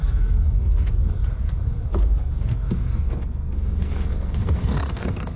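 Low, steady engine and road rumble heard from inside a car's cabin as it drives along a rough farm track, with a few sharp knocks and rattles. The rumble drops away near the end.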